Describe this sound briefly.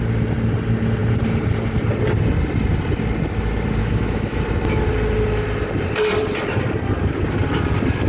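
Komatsu PC30 mini excavator's diesel engine running under hydraulic load as the boom, bucket and slew are worked, with a few short sharp knocks.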